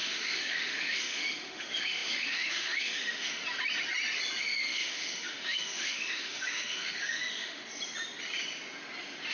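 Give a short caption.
A dense chorus of tropical rainforest birds calling over one another without a break, many short chirps mixed with squawks and squeals.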